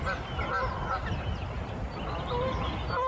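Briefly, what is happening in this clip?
A flock of geese honking in flight: many short, repeated honks from several birds, overlapping at times.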